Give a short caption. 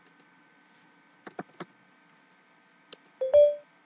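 Scattered computer keyboard keystrokes and mouse clicks, a few at a time with pauses between them.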